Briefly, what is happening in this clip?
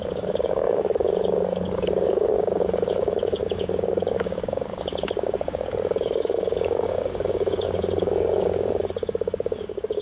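Mating chorus of common frogs in a garden pond.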